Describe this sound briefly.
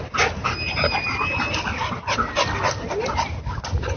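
Several dogs panting and scuffling close by as they wrestle in rough play, with scattered knocks and rustles from their paws and bodies on the dirt and dry leaves.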